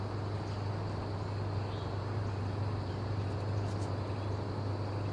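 Steady outdoor background noise, an even hiss over a constant low hum.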